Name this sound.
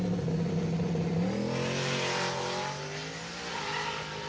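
car engine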